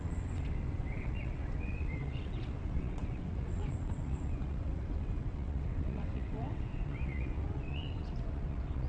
Jardin Botanique de Strasbourg par une journée ensoleillée